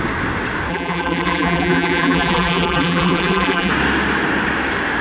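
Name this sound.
siren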